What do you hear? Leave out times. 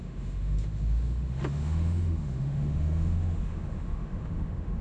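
BMW 330i's turbocharged four-cylinder engine with its stock exhaust, pulling under acceleration.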